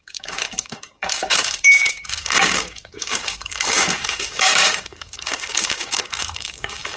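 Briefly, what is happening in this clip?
Plastic ice-cream wrappers crinkling and tearing as they are ripped open and handled, in short irregular rustles.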